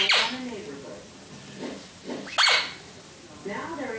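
Puppy barking sharply: two quick barks at the start and a third about two and a half seconds in, each falling quickly in pitch. Television talk runs quietly in the background.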